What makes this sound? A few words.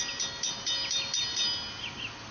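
crossing bell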